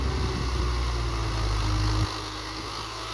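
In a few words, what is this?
tractor engine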